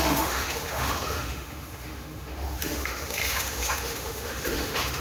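Water running from a tap into a sink and splashing as a man washes his face with his hands, with irregular splashes and drips.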